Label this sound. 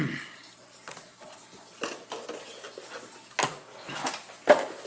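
throat clearing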